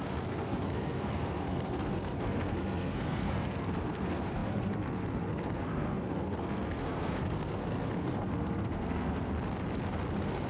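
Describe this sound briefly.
Wind rushing over the microphone and the steady rumble of an Intamin mega coaster train running along its steel track at speed, heard from the front seat.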